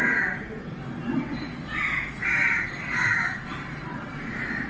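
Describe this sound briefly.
Crows cawing, faint: a string of short caws, some coming in quick pairs.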